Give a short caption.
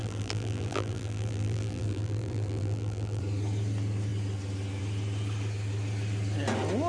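Chevrolet pickup truck's engine idling steadily, a low even hum throughout.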